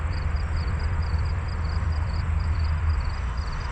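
Wind rumbling on the microphone over a steady hiss, the rumble easing off about three seconds in, with a faint high-pitched chirp repeating about three times a second.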